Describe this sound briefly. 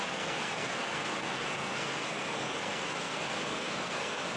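Nunobiki Falls, a tall single-drop waterfall, falling steadily: an even hiss of water that does not change.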